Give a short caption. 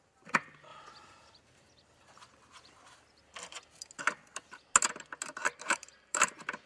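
Irregular sharp metallic clicks and clinks from a hand wrench and copper pipe fittings being handled and tightened. A few isolated taps come first.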